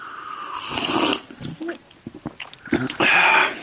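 A man slurping a sip of hot tea, the drawn-in air growing louder just over a second in, with small mouth and cup clicks after it. A short, louder breathy burst of air follows about three seconds in.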